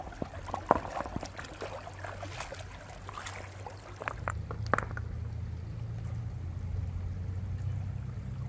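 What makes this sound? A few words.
water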